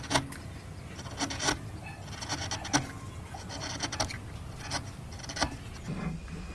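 A bench chisel pushed by hand paring wood from the end wall of a mortise: a run of short scraping cuts with sharp clicks, about one a second.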